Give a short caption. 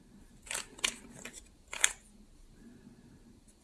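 Layers of a plastic 3x3 Rubik's Cube being turned by hand: about eight quick, light clacks at an uneven pace.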